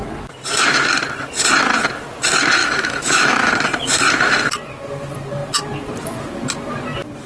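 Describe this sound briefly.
Thin clear plastic from a cut drink bottle being handled, giving a series of rustling surges.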